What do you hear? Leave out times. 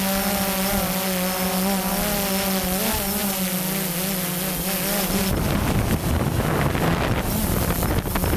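DJI Phantom 2 quadcopter's motors and propellers humming steadily, heard close from the camera on board, the pitch wavering slightly with small speed changes.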